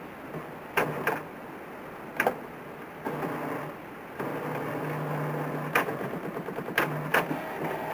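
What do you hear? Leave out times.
Canon inkjet printer's CD printing tray being drawn into the machine: a few sharp mechanical clacks.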